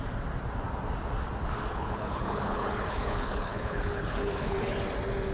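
Steady road-traffic rumble on a city street, with a phone's outgoing-call ringing tone on speaker coming in faintly about halfway through.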